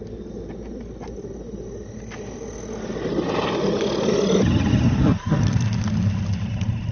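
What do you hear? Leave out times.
Traxxas E-Revo electric RC truck driving across snow, its motor and drivetrain running and tyres churning through the snow.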